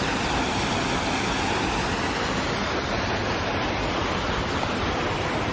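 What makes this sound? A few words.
waterfall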